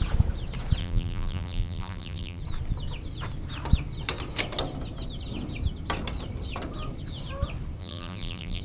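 Caged birds chirping, a quick run of short, high, falling chirps repeated several times a second, with a few lower chicken clucks near the end. Scattered clicks and knocks come from a wire-mesh cage door being handled.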